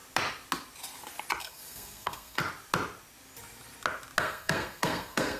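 Claw hammer tapping a small trim nail used as a punch, metal on metal, to drive a tiny pin out of a rifle bolt head. About fifteen sharp light taps, roughly three a second, with a short pause in the middle.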